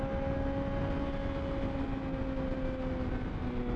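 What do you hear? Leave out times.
Motorcycle engine running under way through traffic, its pitch slowly rising and falling with the throttle and dipping sharply a few times, over steady wind and road noise.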